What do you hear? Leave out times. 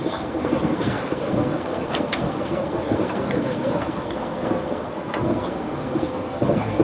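Sapsan high-speed train running at speed, heard from inside the carriage as a steady running noise.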